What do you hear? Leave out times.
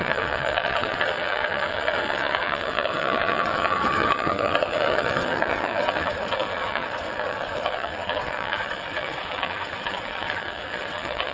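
Model train running along its track: a steady motor whine mixed with wheel and rail rattle, picked up close by a camera riding on the train.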